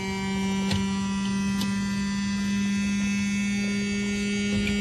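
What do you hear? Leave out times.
Steady electrical hum with many overtones from the light aircraft's electrical or audio system before engine start.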